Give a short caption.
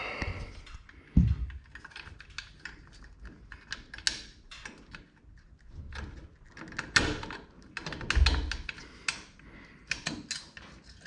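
Irregular metal clicks, knocks and rattles as a Genie belt-drive garage door opener's steel rail is worked into its header bracket, with a few heavier thumps among them.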